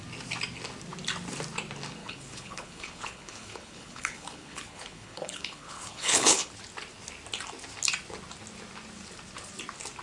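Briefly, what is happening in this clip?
Close-miked chewing of jumbo shrimp coated in Padang sauce: wet mouth clicks and smacks all through.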